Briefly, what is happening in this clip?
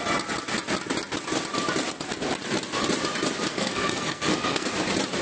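Badminton rally in a hall: racket strikes on the shuttlecock amid a dense, continuous patter of sharp clicks and crowd noise.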